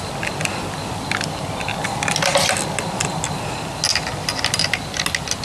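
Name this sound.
rifle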